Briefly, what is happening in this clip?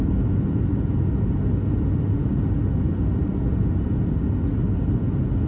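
Steady low rumble inside the cabin of a Boeing 737-700 on its descent to land: the CFM56-7B engines running with the rush of air past the fuselage.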